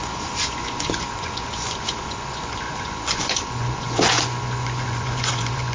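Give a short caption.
Baby fox squirrels scrabbling on newspaper and gnawing at an ear of corn on the cob: scattered small clicks and rustles, a few of them louder.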